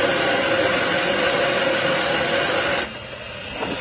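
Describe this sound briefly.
Wood lathe spinning a wooden bowl while a large boring bit in the tailstock cuts into its centre.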